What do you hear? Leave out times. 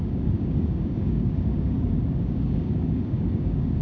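Steady low rumble of an Airbus A321's engines and rushing airflow heard inside the passenger cabin during the climb after takeoff.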